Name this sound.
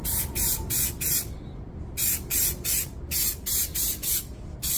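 spray can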